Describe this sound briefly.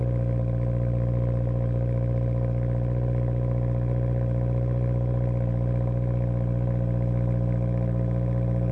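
Subaru WRX's turbocharged 2.0-litre flat-four idling through its quad-tip exhaust, a steady drone.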